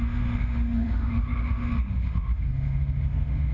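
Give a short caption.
Nissan 200SX engine heard from inside the cabin during drift laps.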